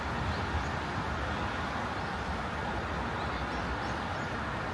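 Steady outdoor background noise: an even low rumble, with a few faint, short high-pitched calls now and then.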